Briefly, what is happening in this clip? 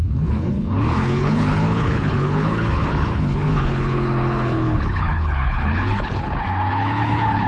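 Drift car's engine revving up and down again and again as it slides through the corners, with the tyres squealing almost throughout.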